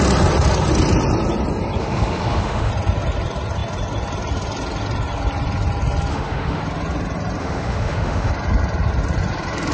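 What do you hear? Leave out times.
Mud-Skipper SPORT surface-drive mud motor pushing a small boat at speed.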